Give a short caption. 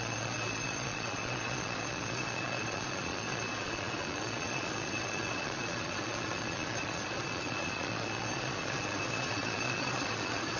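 Disposable baby diaper production machine running: a loud, steady industrial din with a low hum and two high, steady whines over it.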